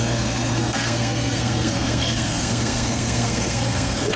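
Steady low hum with an even hiss from the stove, where a pot of water for steaming is heating to the boil.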